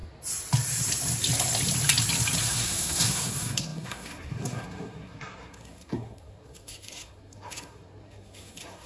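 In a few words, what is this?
water tap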